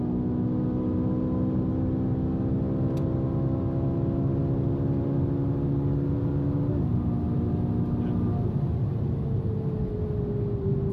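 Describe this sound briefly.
Ferrari 458 Italia's naturally aspirated V8, heard from inside the cabin, accelerating at full throttle from a launch. It pulls up through the gears with quick dual-clutch upshifts, the pitch dropping sharply at each shift and each gear held longer than the last.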